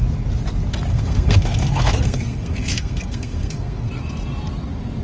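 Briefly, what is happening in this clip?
Car driving slowly over packed snow, heard from inside the cabin: a steady low rumble of engine and tyres.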